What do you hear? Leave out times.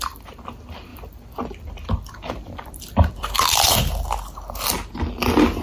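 Close-miked chewing and crunching: a person eating rice and kadhi by hand, with many small crunching clicks of bites and chews.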